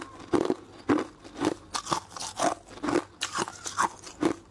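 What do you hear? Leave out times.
Hard clear ice cubes being bitten and chewed close to a clip-on microphone: a rapid, unbroken run of sharp crunches and cracks.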